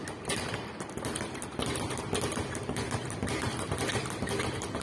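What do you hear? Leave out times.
Speed bag being punched in a fast, steady rhythm: a rapid, even run of sharp knocks as the bag rebounds off its platform.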